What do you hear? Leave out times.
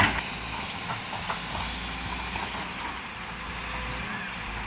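SANY hydraulic excavator's diesel engine running steadily as it works in mud, with a few knocks.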